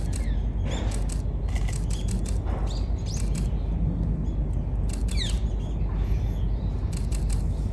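Outdoor background with a steady low rumble, scattered short clicks and a few bird chirps, one falling chirp about five and a half seconds in.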